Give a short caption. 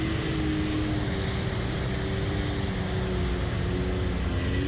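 Can-Am Maverick X3 Turbo side-by-side's turbocharged three-cylinder engine running under changing throttle while driving through mud, heard from in the cab.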